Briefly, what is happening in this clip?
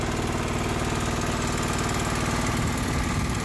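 A John Deere 425 lawn tractor's 20 hp liquid-cooled OHV V-twin engine running steadily.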